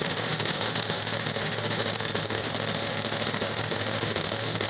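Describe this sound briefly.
Drag-racing engines of a twin-88mm-turbo Corvette and its opponent, idling steadily.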